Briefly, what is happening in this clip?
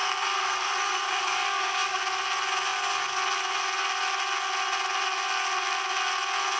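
Quadcopter drone's propellers whining at a steady pitch.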